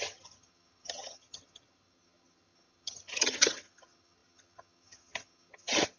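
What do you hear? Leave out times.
Dry branches and leaf litter crunching and snapping as dead wood is picked up and gathered by hand: a series of short crunches and snaps with quiet gaps between them.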